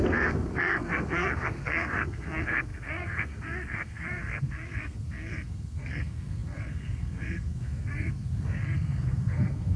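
Mallard ducks quacking in a rapid run of calls, about three a second, loudest at the start and slowly fading, over a steady low rumble.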